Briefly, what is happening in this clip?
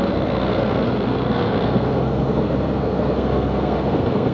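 A UL Power UL350i flat-four aircraft engine and propeller droning steadily, heard inside the cockpit of a Zenith CH 750 Cruzer, throttled back for the landing approach.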